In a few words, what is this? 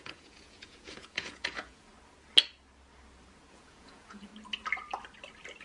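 tableware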